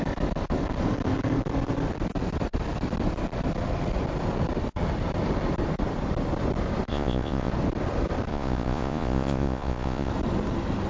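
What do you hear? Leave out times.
Kawasaki Ninja 650's parallel-twin engine heard from the rider's seat at road speed, its revs climbing and dropping back again several times, over a steady rush of wind noise.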